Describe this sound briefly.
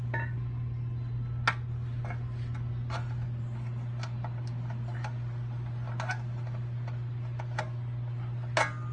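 Hand snips cutting through the thick steel brake dust shield behind a rear wheel hub: sharp metallic clicks and clinks at irregular intervals.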